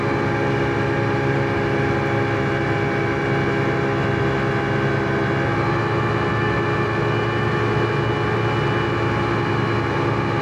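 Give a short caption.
Speedboat engine running steadily at speed, heard from inside the boat's cabin.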